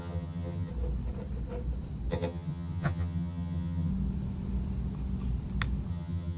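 A handful of separate sharp clicks from laptop keys and trackpad as a line of code is copied and pasted, over a faint steady low hum.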